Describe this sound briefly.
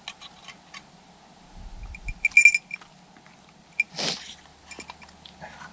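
Light metallic clinking and jingling in short clusters, with a few soft knocks and a brief rustle, while an English setter is fed from a tin.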